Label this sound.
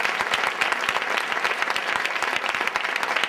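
audience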